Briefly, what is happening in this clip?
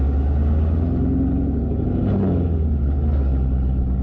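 Supercharged 6.2-litre V8 of a Chevrolet Camaro ZL1 with Kooks long-tube headers, green cats and an AWE exhaust, running loudly at idle and light throttle as the car rolls slowly, heard from a camera at the rear of the car.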